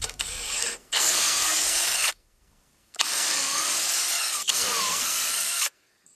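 Milwaukee M18 cordless drill with a 5 mm bit pre-drilling pilot holes in 90 by 45 timber. The motor whine runs in three spells with short stops between, and its pitch dips and recovers as the bit bites into the wood.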